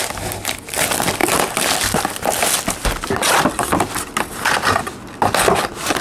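A sealed trading-card hobby box being unwrapped and opened by hand: a run of irregular crinkling, tearing and crackling of the wrapper and cardboard.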